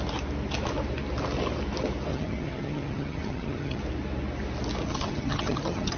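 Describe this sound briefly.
Foil popcorn bag crinkling and toffee-coated popcorn rustling as a hand digs through it, in two spells of scattered crackles. A steady low hum runs underneath.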